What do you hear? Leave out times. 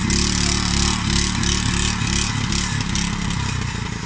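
Small gas engine of a two-man earth auger running under load as the bit bores a post hole, its pitch wavering as the load changes.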